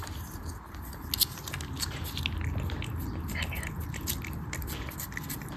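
Bengal cat licking a lickable paste treat from a squeeze tube, with rapid irregular wet licks and smacks. A low steady hum runs underneath.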